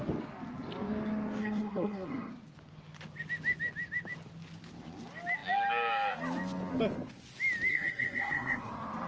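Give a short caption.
Cattle mooing repeatedly as they stand bunched in a yard.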